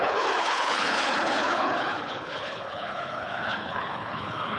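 F-16 fighter jet's engine noise as it flies past, loud with a sweeping, swirling shift in pitch, easing off slightly after about two seconds as the jet banks away.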